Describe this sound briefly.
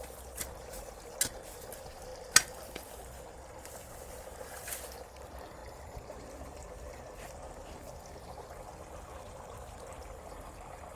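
A spade digging into garden soil: a run of sharp strikes and scrapes.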